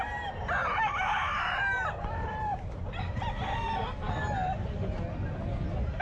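Gamecock roosters crowing repeatedly, several calls overlapping one another, over a steady low rumble.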